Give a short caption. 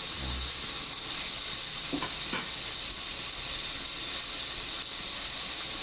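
Diced onion and tomato sizzling steadily as they sauté in an oiled pan, with a lidded pot of chicken boiling alongside.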